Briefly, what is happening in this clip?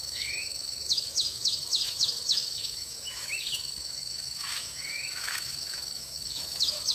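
Insects chirping outdoors in repeated short trains of quick, high pulses over a steady high-pitched insect drone.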